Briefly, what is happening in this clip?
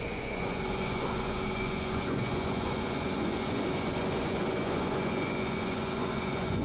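Steady hum of running machinery and engines at a car wash, with a constant high whine over it.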